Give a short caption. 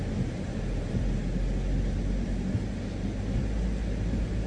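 Car driving on a wet road, heard from inside the cabin: a steady low rumble of engine and tyres on wet tarmac.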